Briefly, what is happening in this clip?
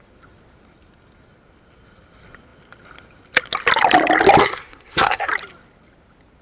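Seawater splashing over and around an action camera held at the wave surface.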